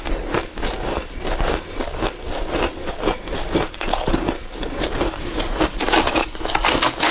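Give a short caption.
Close-miked crunching and chewing of frosty ice: a dense, steady run of sharp crackling bites.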